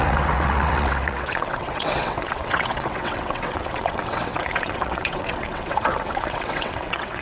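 Broth being spooned out of a kazan into a clay bowl: faint trickling and dribbling of liquid, with scattered light clicks of the metal spoon.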